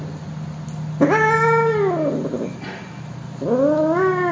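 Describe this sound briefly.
Cat meowing over and over, about seven drawn-out cries that each rise and fall in pitch.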